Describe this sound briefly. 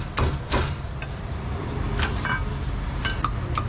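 Cleaver chopping roast meat on a wooden chopping block.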